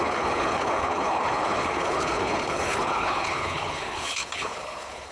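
Steady noise of a moving vehicle, a hiss of road and engine sound picked up by a dashcam, slowly growing fainter, with a sharp click about four and a half seconds in.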